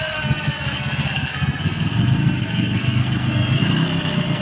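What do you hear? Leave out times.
Off-road side-by-side buggy engine idling with a steady low pulsing.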